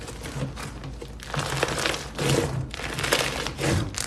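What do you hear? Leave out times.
Hands squeezing and kneading slime, giving a dense run of crinkling, crackling pops.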